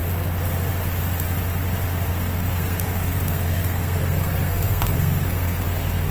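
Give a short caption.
Beef satay sizzling over a charcoal grill, a steady hiss with a few light clicks as the bamboo skewers are turned. A steady low hum runs underneath.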